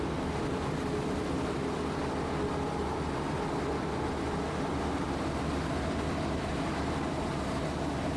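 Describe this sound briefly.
Class 317 electric multiple unit heard from inside the carriage while running: a steady rumble of wheels and body, with a hum and whine from the traction motors and gearing whose tones shift a little in pitch, and a few faint clicks from the track.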